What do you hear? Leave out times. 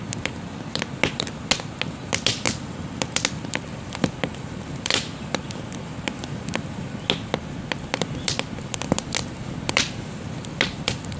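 Wood fire crackling.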